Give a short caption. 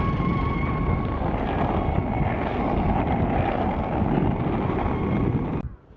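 Wind buffeting the microphone and the rumble of penny board wheels rolling on asphalt while riding.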